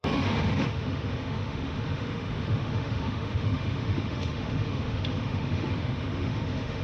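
Steady rushing background noise around a pot on a stove, cut to silence for about half a second just after the start.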